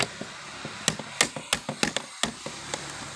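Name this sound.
knocking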